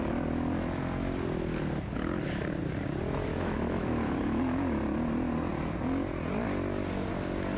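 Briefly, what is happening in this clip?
Dirt bike engine revving up and down as it is ridden over an off-road race course, heard from on board the bike, with occasional knocks and clatter.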